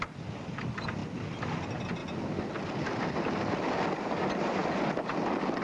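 Wind and water rushing past a racing sailboat under way as it comes about, with scattered clicks and knocks from the deck gear; the rushing grows louder and denser about halfway through.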